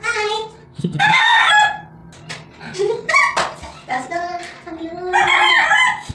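A rooster crowing, about three drawn-out calls a couple of seconds apart.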